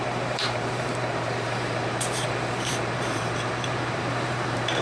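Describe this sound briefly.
Sharp clicks and light taps of makeup containers being handled.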